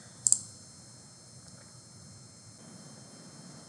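A single computer mouse click about half a second in, then near silence.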